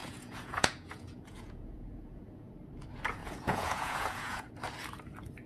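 Hands turning a picture book's paper page. A sharp tap comes about half a second in, then the paper rustles for about a second and a half near the middle.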